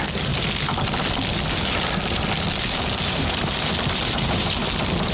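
Fire on a blown-up ship: a steady rushing noise with a low rumble.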